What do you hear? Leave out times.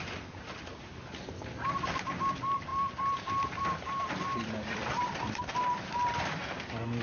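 Zebra doves (perkutut) singing in aviary cages: rapid runs of short, staccato cooing notes at a steady pitch.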